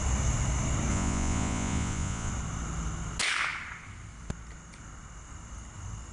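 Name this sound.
rifle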